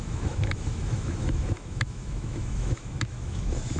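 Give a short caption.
Wind rumbling on a shoulder-worn GoPro's microphone.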